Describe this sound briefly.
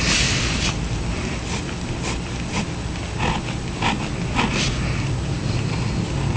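Stainless-steel 1.1 mm stub fountain pen nib writing on paper: short irregular scratchy strokes with small ticks as the nib touches down and lifts, over a low steady hum.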